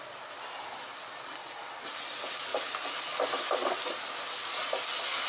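Chopped onion, tomato, green chilli and garlic sizzling in hot oil in a pot, the sizzle growing louder about one and a half seconds in as a wooden spatula starts stirring, knocking and scraping against the pot several times. The onion is frying for a biryani base and is nearly done.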